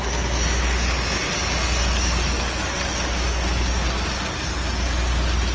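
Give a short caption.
Model train running around its track loop: a steady whirring hiss with a low hum underneath.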